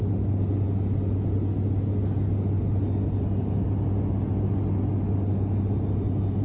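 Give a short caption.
Cabin noise of an ATR 72-500 turboprop in cruise: a loud, steady drone led by the low hum of its six-bladed propellers, with engine and airflow noise beneath.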